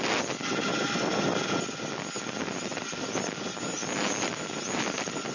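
Steel knife blade being ground on a large motor-driven grinding wheel: a steady grinding noise as the blade is held against the spinning wheel, with a constant high whine from the running machine.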